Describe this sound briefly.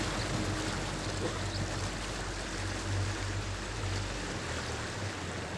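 A tour boat's outboard motor running under way, with water rushing past the hull and wind on the microphone.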